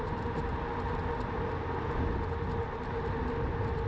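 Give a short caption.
Riding noise from a Rawbike electric bike: a steady rumble of tyres and wind with a steady motor whine over it, and a few faint ticks.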